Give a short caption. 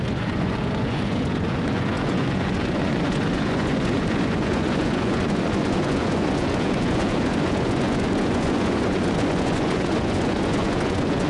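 Loud, steady rush of a vehicle travelling at speed, with wind buffeting the low-mounted camera's microphone over engine and tyre noise.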